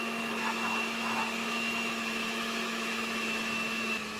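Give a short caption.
Electric blender beating a liquid dessert base of milk, cream, condensed milk and melted gelatin. A few knocks.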